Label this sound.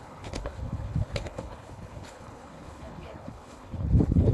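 football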